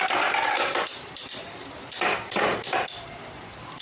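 Two Beyblade Burst spinning tops battling in a plastic stadium, clashing into each other and the stadium wall in a run of sharp, irregular clacks, several a second.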